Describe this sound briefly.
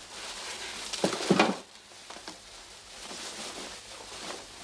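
Someone coming in with shopping.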